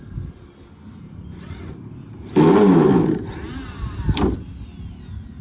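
Cordless drill running into a steel-framed plywood formwork panel: one loud burst of under a second about two and a half seconds in, its motor pitch rising and falling as it bites, followed by a sharp click.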